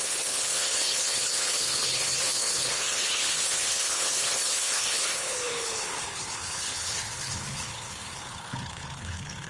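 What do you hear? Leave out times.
Angle grinder with a flap disc grinding a steel butt weld down flush, the disc rasping on the steel under load.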